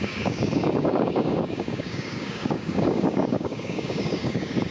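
Four Rolls-Royce AE 2100 turboprop engines of a Lockheed CC-130J Hercules running on the ground, a continuous drone with a higher whine above it that swells and eases every second or two.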